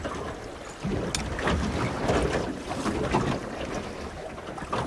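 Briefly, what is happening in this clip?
Wind buffeting the microphone over choppy water slapping and splashing against a small aluminium boat's hull, in uneven gusts and slaps with no steady engine tone.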